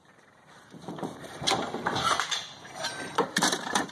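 Tools and coiled cords being packed back into a plastic tool bin: rustling and clattering with a few sharp knocks, the loudest near the end. It starts after about a second of near quiet.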